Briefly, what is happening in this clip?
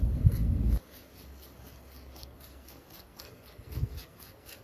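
A thin stick scratching and poking into loose sandy soil.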